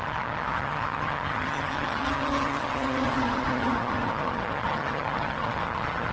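Steady rumble of nearby freeway traffic, with a droning tone that slowly falls in pitch a couple of seconds in, as a vehicle passes.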